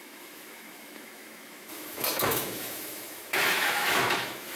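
Two sudden knocks, about two and three and a half seconds in, each followed by a second or so of rustling and scraping handling noise.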